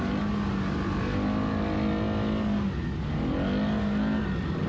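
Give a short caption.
ATV engine running hard.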